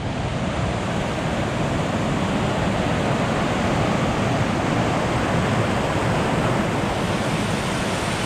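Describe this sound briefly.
Fast-flowing mountain burn in spate rushing over rocks below a small waterfall: a loud, steady rush of water.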